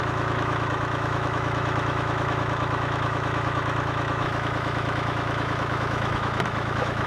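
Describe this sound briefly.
Tractor engine idling steadily, with an even low hum, while its front-loader forks lower a round plastic septic tank into the hole.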